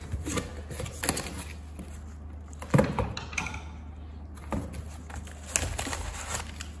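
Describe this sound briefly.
Taped cardboard box being cut and opened by hand.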